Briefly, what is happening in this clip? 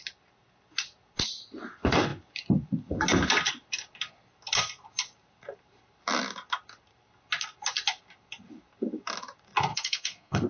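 Irregular bursts of metal clicking and clinking from a 3/8-inch-drive click-type torque wrench and socket as bolts are run down and torqued to 25 ft-lb, with quiet gaps between.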